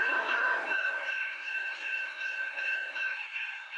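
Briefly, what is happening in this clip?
Freight cars rolling past, steel wheels clacking over the rail joints.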